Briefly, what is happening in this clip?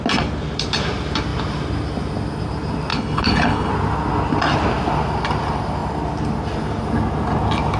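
A few sharp metallic clicks and knocks.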